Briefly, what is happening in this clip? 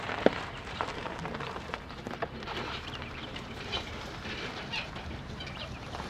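Birds chirping over outdoor ambience.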